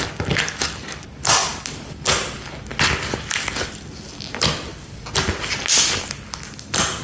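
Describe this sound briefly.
Hands kneading and stretching fluffy slime mixed with foam beads and sprinkles: irregular sticky crackles and pops as the slime is pulled apart and squeezed.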